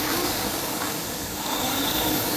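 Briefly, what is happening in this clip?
Air rowing machine's fan flywheel whirring steadily as it is rowed.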